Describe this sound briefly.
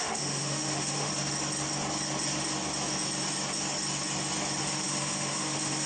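Three-roll pipe bending roller, driven by a small electric motor through a worm gearbox, running steadily as its rolls curl a steel tube into a ring.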